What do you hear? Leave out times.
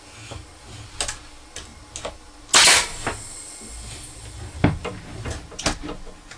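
Knocks and thuds of wooden cupboard panels being handled and fitted together during assembly, with three louder sharp bangs spread through.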